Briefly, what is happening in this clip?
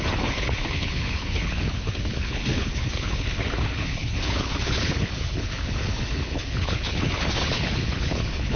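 Steady wind rush on the microphone of a mountain bike riding down a dry-leaf-covered dirt trail, with the tyres rolling over the leaves.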